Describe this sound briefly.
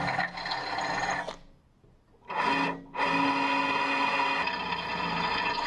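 Cordless drill boring a hole through a steel-tube table leg.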